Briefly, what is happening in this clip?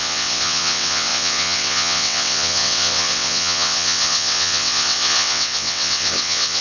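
Steam road vehicles in a rally parade passing close by, among them a Sentinel steam waggon.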